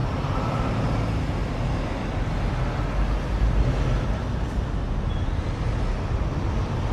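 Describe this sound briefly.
City street traffic: a steady wash of passing cars and other vehicles.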